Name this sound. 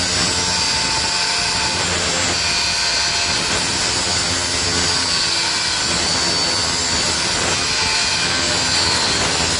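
angle grinder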